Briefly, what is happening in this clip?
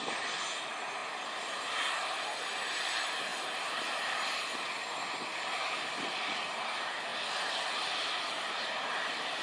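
AgustaWestland AW139 helicopter's turboshaft engines spooling up.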